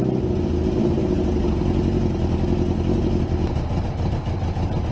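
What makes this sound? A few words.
motorcycle engine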